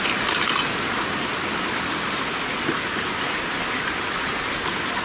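A few light clicks as the screw cap of a metal water bottle is twisted open in the first second, then a steady faint hiss of background noise.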